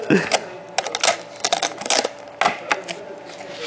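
Hard plastic clicks and knocks, about a dozen in quick irregular succession, as the clear plastic water tank and lid of a small USB mini evaporative air cooler are handled and fitted.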